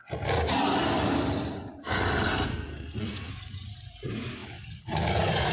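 Bengal tiger snarling at close range, three long snarls of a second or two each.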